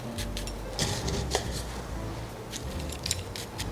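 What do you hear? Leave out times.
Crushed ice being spooned into a stemmed glass with a metal bar spoon: irregular crunches and light clinks of spoon on ice and glass.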